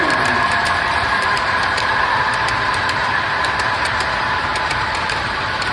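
Model train of covered hopper cars rolling past: rapid, uneven clicking from the wheels on the track over a steady rolling hum.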